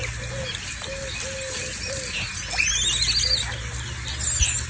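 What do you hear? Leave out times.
Wild birds calling.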